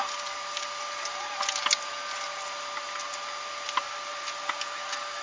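Light metallic clicks and taps as camshaft bearing caps and their bolts are set by hand onto a Mazda 1.8 BP engine's aluminium cylinder head, with a sharp click at the start and a few more about one and a half seconds in, over a faint steady hum.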